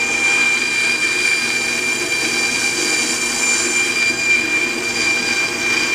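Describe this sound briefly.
A vertical bandsaw runs and cuts through a thick block of foam seat padding.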